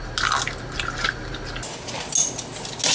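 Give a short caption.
A spring whisk clinking and scraping in a glass bowl of beaten eggs.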